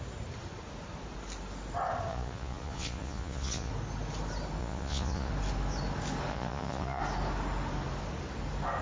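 A dog barks a few times, faint, over light clicks and snaps of leafy vegetable stems being picked by hand.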